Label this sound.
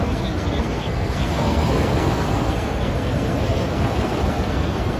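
ocean waves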